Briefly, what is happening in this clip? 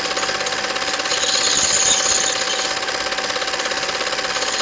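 Cine film projector running.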